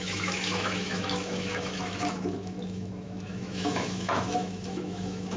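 Water poured from a bowl into a non-stick pan of fried spice paste, splashing steadily for about three seconds, then stirred in with a slotted spatula, which knocks against the pan a few times near the end.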